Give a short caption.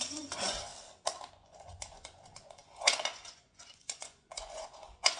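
Fingerboard clacking on a laminate floor as tricks are attempted: the small deck and its plastic wheels snap, flip and land in a run of sharp clicks.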